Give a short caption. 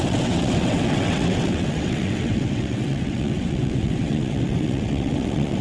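Sea surf on a sandy beach.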